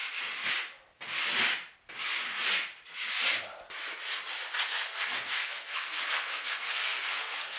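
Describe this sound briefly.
Hand sanding a painted wooden skirting board with a sanding sponge: quick back-and-forth rasping strokes.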